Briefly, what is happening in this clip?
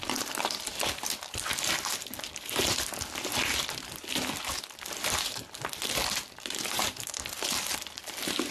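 Hands squishing, pressing and stretching a large batch of slime studded with tiny beads, making dense, fast crackling and sticky popping.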